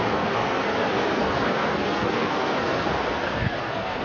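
Steady rush of ocean surf, with shallow waves washing up over the sand.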